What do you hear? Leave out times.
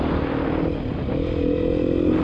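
Beta 500RRS dual-sport motorcycle's single-cylinder four-stroke engine running under way, its pitch rising and falling with the throttle.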